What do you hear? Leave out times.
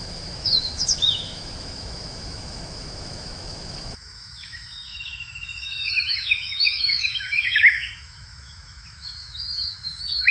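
Wild birds singing repeated falling, warbled phrases, in short takes that start and stop abruptly.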